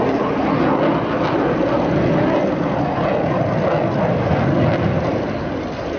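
Jet noise from an F/A-18C Hornet's two GE F404 engines as it flies past, steady and loud, easing off slightly near the end.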